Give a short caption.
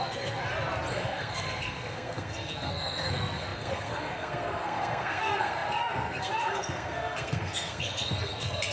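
Basketball dribbled and bouncing on a hardwood gym floor during play, amid background voices.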